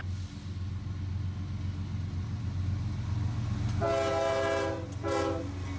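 CSX diesel locomotives at the head of a coal train rumbling past close by. Their air horn sounds a blast of just under a second about three and a half seconds in, followed by a short toot.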